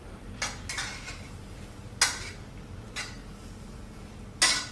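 A metal utensil scraping and clinking against a frying pan as a cream-sauced chicken dish is scooped out onto a plate: a few sharp clinks about a second apart, the loudest about two seconds in and near the end.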